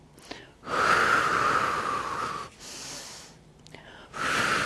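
A woman breathing audibly in time with a slow yoga movement: two long breaths about three seconds apart, with a softer one between.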